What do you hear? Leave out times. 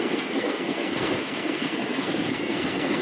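Passenger railroad cars rolling along the track, heard close up from the train: the wheels click over the rail joints under a steady rolling rumble.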